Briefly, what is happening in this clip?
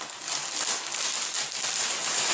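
Thick plastic wrapping of a rolled memory foam mattress rustling and crinkling as it is handled and pulled open, in a run of crackly bursts.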